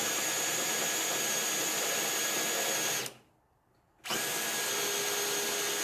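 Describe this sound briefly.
Cordless drill spinning a spot weld cutter, cutting through the spot welds in the truck cab's sheet steel. It runs steadily in three stretches.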